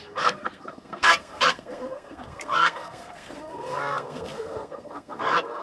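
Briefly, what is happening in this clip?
A mixed flock of domestic poultry calling again and again: geese honking and chickens clucking, with louder single calls now and then.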